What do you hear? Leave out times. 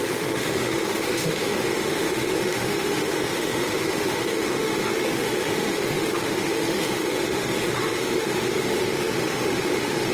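Chapli kebab patties shallow-frying in hot oil in a wok: a steady sizzle with occasional sharp clicks.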